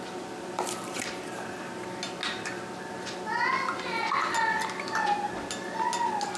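Light clinks of a wooden skewer against a glass measuring cup as water is stirred, a few scattered taps. From about halfway in, a high, wavering voice-like sound runs over the clinks and is the loudest thing heard.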